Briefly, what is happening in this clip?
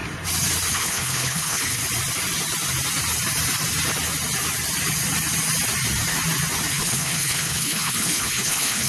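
Compressed-air spray gun hissing steadily as it sprays clear matte melamine lacquer.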